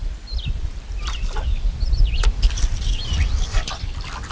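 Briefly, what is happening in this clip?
Outdoor ambience from a small boat on a calm river.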